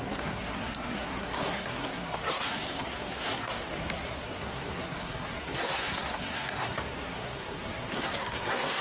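Splashing from a swimmer doing one-arm backstroke: three splashes about three seconds apart as the arm strokes into the water, over a steady rush of water noise.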